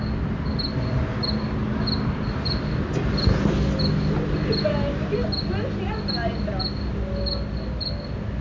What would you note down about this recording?
This take was made from inside the house, through the window. Crickets, voices, cars and a violin heard from about 40 meters.